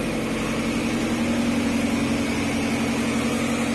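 Marine diesel engine running steadily in a tugboat's engine room: loud, constant machinery noise with a steady hum.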